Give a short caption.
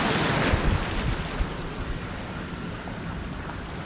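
Ocean surf washing onto the beach, with wind rumbling on the microphone.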